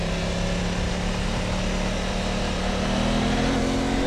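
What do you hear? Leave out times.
Aprilia Tuono 660 Factory's parallel-twin engine on its stock exhaust, with wind rush on the rider's mic. It holds steady revs through the roundabout.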